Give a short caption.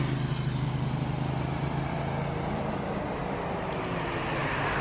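Road traffic going past.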